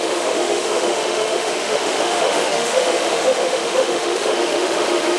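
Electric model steam locomotive pulling freight cars around three-rail track, its motor and wheels making a steady running noise.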